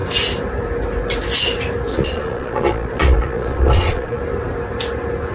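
Light metal clicks and scrapes, about six in the first four seconds, as steel feeler gauges and connecting-rod parts are handled on a crankshaft held in a vise.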